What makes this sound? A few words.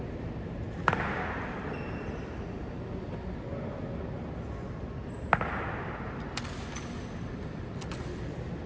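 boot stomps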